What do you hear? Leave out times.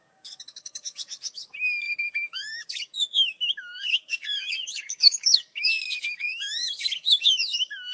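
Oriental magpie-robin singing: three long bouts of varied high whistles, warbles and trills.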